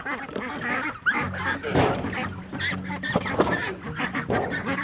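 Ducks quacking over and over in a pen, with a few sharp knocks as the metal tub and the pen's lid are handled.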